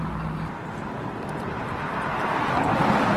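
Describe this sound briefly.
Road traffic: cars driving past on a town street.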